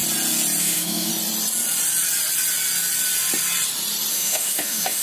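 Stainless-steel exhaust tubes scraping and rubbing against each other as they are worked together by hand. From about four seconds in, light metal taps on the pipe, about three a second, each with a short ring.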